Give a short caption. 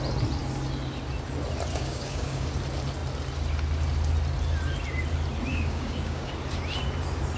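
Outdoor nature ambience: scattered bird chirps.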